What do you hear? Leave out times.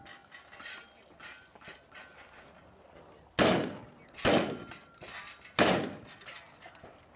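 Gunfire in quick strings.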